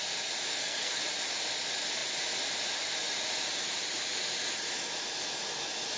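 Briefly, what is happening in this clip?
Portable line-boring bar cutting an oversize bore through a ductile iron boss, a loud, steady hissing machining noise with the drive running.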